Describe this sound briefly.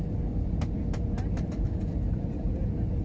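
Steady cabin noise of an Airbus A320 descending on approach, with its engines and the rush of air over the extended flaps heard from a window seat.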